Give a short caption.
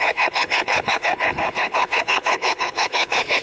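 Spirit box sweeping through radio stations.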